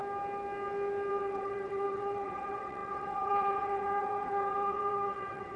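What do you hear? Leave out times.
Air horn of a CFR class 060-DA diesel-electric locomotive sounding one long, unbroken blast on a single steady pitch, swelling a little in loudness.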